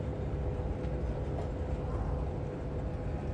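Cab interior of a semi truck cruising on a highway: a steady low engine and road rumble with a thin steady tone running through it.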